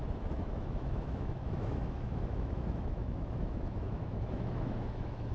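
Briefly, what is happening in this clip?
Honda CBR650R's inline-four engine running steadily at road speed, under heavy wind rush on the microphone.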